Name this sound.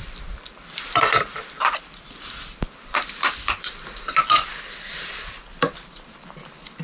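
pressure cooker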